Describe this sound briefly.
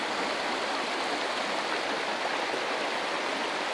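Shallow stream running over rocks and small rapids: a steady, even rush of flowing water.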